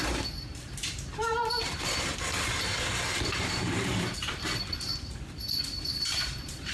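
Box cutter slitting the packing tape along a cardboard box seam: scratchy scraping and tearing through the middle, with a sharp click partway. A short whine about one and a half seconds in.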